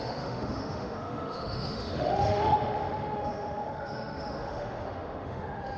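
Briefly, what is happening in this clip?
Basketball game in play on an indoor court: the ball bouncing and players' voices.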